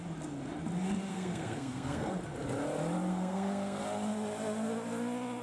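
Mk2 Ford Escort rally car's engine revving hard through a gravel corner. Its pitch dips about two seconds in, then climbs and holds high, over the hiss of gravel spraying from the tyres.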